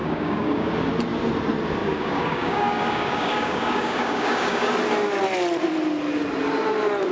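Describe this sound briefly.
Race car engines on a circuit. First comes a deep, heavy engine rumble as a car pulls away.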